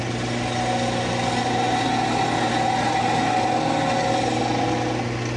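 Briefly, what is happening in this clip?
Wood lathe motor running with a steady hum while a skew chisel cuts the spinning wood spindle: a hissing scrape of shavings that swells and fades several times.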